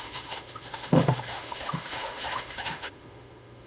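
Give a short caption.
Warm caramel milk poured from a stainless steel saucepan into beaten egg yolks in a glass bowl while a wire whisk stirs, with a few sharp knocks of metal against glass. The pouring comes in spells.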